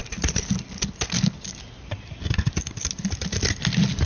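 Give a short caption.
Utility-knife blade slicing into a crumbly bar of green soap, the flakes crackling and snapping off in quick runs of small clicks and scrapes.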